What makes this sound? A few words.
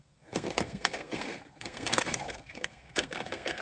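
chip bag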